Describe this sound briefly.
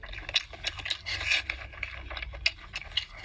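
Close-miked eating of spicy hotpot noodles: wet chewing and slurping, with many small irregular clicks and scrapes of chopsticks in the dish.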